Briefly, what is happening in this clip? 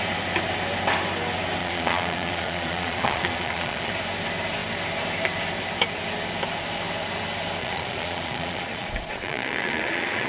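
Small Farmall tractor engine running with a low hum as the tractor drives slowly across gravel, under a steady hiss with a few sharp clicks.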